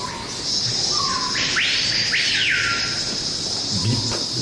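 A whistle-like tone slides up in pitch, holds for about half a second, then slides back down, over a steady high hiss that comes in near the start.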